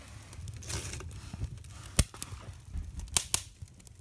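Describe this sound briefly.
Newspaper, cardboard and kindling catching alight in an open wood stove firebox: a crackling hiss with several sharp pops.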